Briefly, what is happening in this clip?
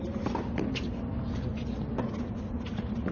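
Tennis ball struck back and forth with racquets in a rally on a hard court: a series of sharp pops.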